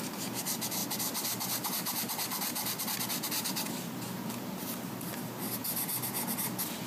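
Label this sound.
pencil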